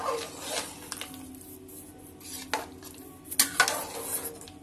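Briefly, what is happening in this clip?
Metal ladle stirring a thick meat and gourd curry in a pressure cooker, scraping along the pot and clinking against its side a few times.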